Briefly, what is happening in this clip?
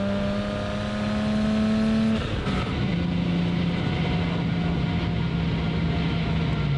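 Tuned Toyota Supra MK4's turbocharged engine accelerating through the gears: the engine note climbs steadily in three pulls.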